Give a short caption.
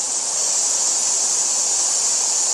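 Steady rushing of a shallow woodland stream over stones, an even high hiss.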